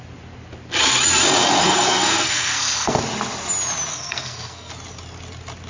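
Corded electric drill boring a hole into a wooden shelf board for about a second and a half, then released, its motor whine falling steadily as it spins down. Two short knocks a little after the release.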